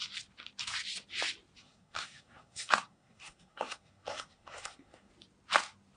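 Adidas Predator Accuracy GL Pro Hybrid goalkeeper gloves handled and flexed in the hands: a string of short crunching, rubbing sounds from the latex and knit creasing, about a dozen in all. The loudest come about three seconds in and near the end.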